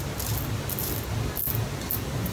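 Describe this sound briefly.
Merkur 34C double-edge safety razor with a new Polsilver blade scraping through lathered stubble on the neck.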